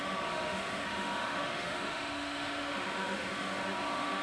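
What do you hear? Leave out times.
A steady motor drone with several held tones that waver slightly in pitch.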